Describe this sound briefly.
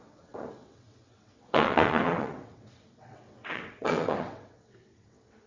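Billiard balls rolled by hand across a boccette table, knocking against the rubber cushions: a string of separate thuds.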